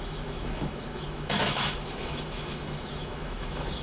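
Brief rustle ending in a sharp plastic clack about one and a half seconds in, from PSA graded-card slabs and their packaging being handled.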